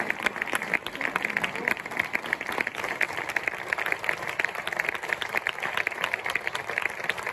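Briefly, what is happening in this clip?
Theatre audience applauding, dense steady clapping from many hands.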